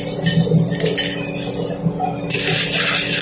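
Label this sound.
sev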